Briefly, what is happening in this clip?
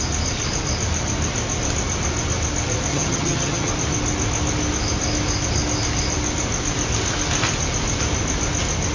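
A steady low hum that slowly grows louder, under a continuous high, rapidly pulsing trill like crickets.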